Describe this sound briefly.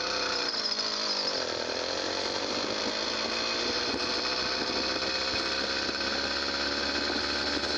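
A bike's small engine running as it is ridden.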